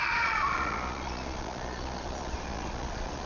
Harp Meadow Ln, Colchester, UK - Fox Screaming, 1am.
A fox recorded with USI Pro around 1am recorded onto a mixpre6.